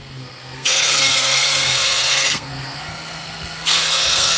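Cordless drill running in two steady bursts, one of nearly two seconds and a second starting about four seconds in, drilling holes through a plastic rubbing strake on a boat's hull.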